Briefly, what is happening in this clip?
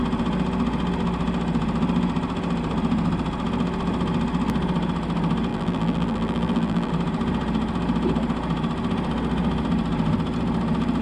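Boat outboard motor running steadily at low trolling speed.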